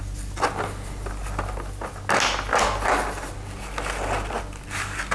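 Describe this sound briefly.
Clear plastic blister packaging crinkling and clicking as it is handled and lifted.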